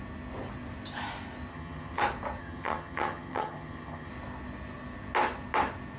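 A series of sharp clinks of glassware with a brief ring: five in quick succession over about a second and a half, then two more near the end.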